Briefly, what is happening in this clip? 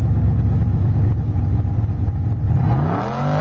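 Rock bouncer buggy's engine running loud and steady under throttle as it climbs a rock ledge.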